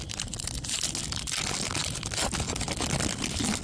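A foil card pack being torn open by hand, the wrapper crinkling in a quick run of crackles, loudest about two and a half seconds in.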